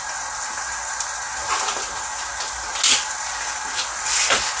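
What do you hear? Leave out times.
Egg-coated bread frying in oil in a pan, with scattered crackles and pops.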